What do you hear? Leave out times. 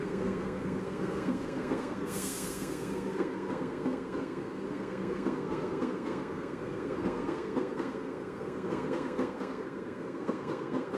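R62A subway train pulling out of the station and running out along the platform: a dense rumble of wheels and motors.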